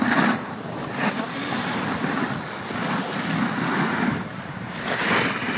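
Wind buffeting a phone's microphone: a steady rushing noise that swells and fades in gusts.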